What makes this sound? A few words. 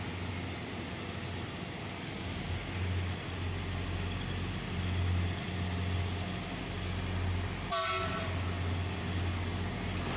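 level crossing bell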